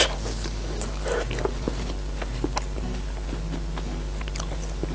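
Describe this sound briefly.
Close-miked mouth sounds of eating a large custard-filled snow-skin mochi (xue mei niang): soft bites, wet chewing and lip smacks, scattered irregularly with a few louder smacks, over a steady low hum.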